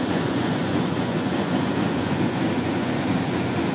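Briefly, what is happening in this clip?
Steady, loud cabin noise inside a turboprop airliner on approach with its landing gear down: the drone of the engines and propellers mixed with rushing air, with a faint low hum under it.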